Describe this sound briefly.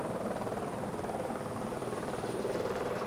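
Helicopter engine and rotors running.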